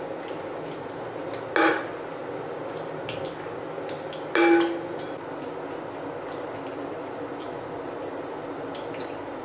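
A spoon spreading cherry pie filling, with faint wet clicks, and two sharp knocks of the spoon against a dish about two and four and a half seconds in, each ringing briefly.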